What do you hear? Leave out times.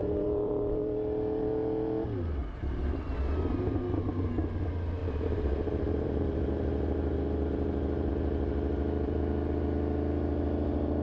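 Sport motorcycle engine heard from the rider's camera while riding.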